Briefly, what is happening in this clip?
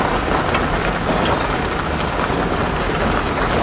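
Steady wind buffeting the microphone outdoors, a low, even rumble with a few faint clicks.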